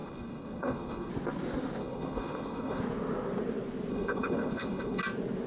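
Sharp metallic clicks and clinks of a steel bolt being handled and started into the aluminium midsection housing of an outboard motor: one click about half a second in, then a quick run of clicks near the end.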